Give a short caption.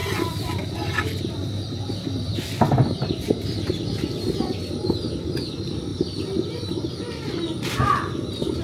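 Knife and wooden chopping board knocking and scraping as chopped bitter leaf is pushed off the board into a pot of soup.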